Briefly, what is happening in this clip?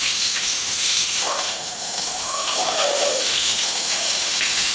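Shower water spraying down onto a wet tiled floor and onto feet in soaked socks: a steady splashing hiss full of fine crackles.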